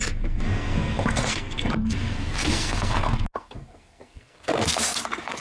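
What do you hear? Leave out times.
A car tyre rolling over and crushing a run of small objects: plastic jars of water beads, paper cups and a foil-wrapped item. There are about half a dozen sudden cracking and crunching bursts, some over a low rumble from the rolling car.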